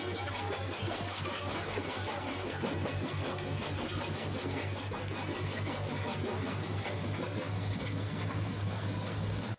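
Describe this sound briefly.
Portable jaw crusher plant running steadily: its Perkins diesel engine gives a constant low hum under dense mechanical noise from the crusher and conveyor.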